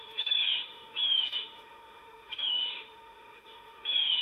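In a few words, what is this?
hawk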